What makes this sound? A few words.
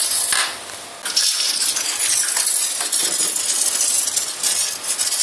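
magnet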